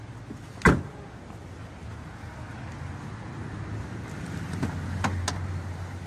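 A car's rear passenger door slammed shut with a single loud thud about half a second in. Near the end come a few light clicks as the driver's door handle and latch are worked open, over a low steady hum.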